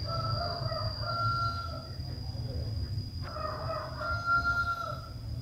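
A rooster crowing twice, each crow about two seconds long with a held note, the second following shortly after the first.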